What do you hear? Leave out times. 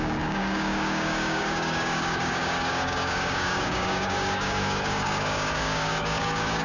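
Race car engine at racing speed, heard from inside the cockpit, very loud.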